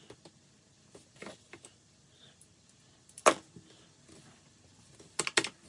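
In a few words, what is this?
dice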